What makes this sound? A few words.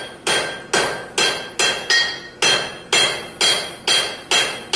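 hammer on anvil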